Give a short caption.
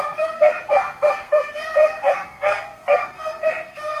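Beagles baying on a rabbit's scent.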